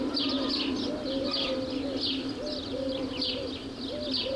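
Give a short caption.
Morning bird chorus.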